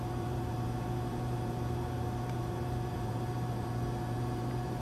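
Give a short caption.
Steady machine hum with several steady tones and no change in level, with a few faint clicks.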